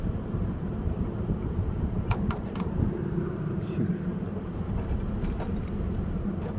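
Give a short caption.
Metallic clinks and rattles of hands working on copper refrigerant lines and the thermal expansion valve fittings.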